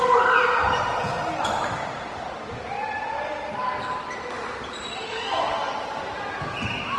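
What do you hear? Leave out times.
Volleyball rallies: the ball struck again and again by players' hands and arms, with players shouting calls.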